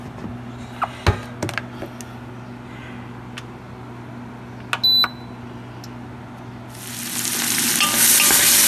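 Aroma rice cooker: its lid knocks shut about a second in, then a single short, high beep sounds from its control panel as a button is pressed, about five seconds in. From about seven seconds, sizzling builds and stays loud as sliced onions and peppers with spices fry in a pot.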